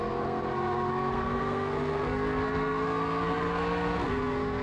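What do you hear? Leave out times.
Yamaha MT-10's crossplane inline-four engine running under way, its pitch climbing and falling as the throttle is rolled on and off. There are a few sudden steps and dips in engine speed.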